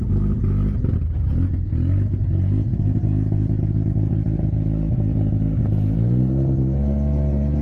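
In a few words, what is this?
car engine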